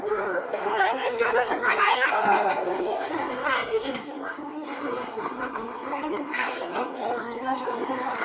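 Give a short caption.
A roomful of young children talking and calling out at once, a steady din of many overlapping high voices in which no single voice's words stand out.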